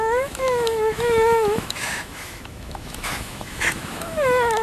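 A woman's voice making short, whiny puppy-like whimpers: three in the first two seconds, then a few soft breathy sounds, and one more whine that dips and rises near the end.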